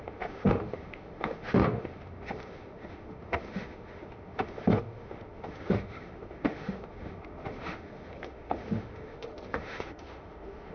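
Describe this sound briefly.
Dough being kneaded by hand in an enamel bowl.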